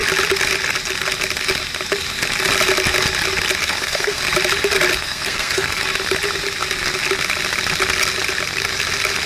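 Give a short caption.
Fire hose water spraying in a loud, steady rush, with spray splashing close around, over a steady mechanical drone typical of the fire engine's pump running.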